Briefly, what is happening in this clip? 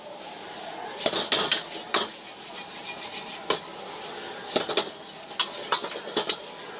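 Long-handled metal ladle clanking and scraping against a wok as fried noodles are stirred and tossed, in irregular bursts of sharp metallic knocks over a steady hiss.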